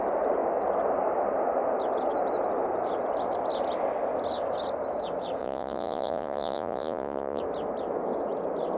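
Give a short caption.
ATR 72's twin Pratt & Whitney PW127 turboprops running as the aircraft rolls along the runway after landing.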